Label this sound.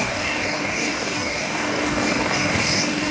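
helicopter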